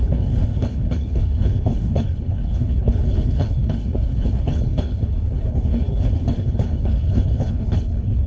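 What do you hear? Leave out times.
Express train passing close by at speed.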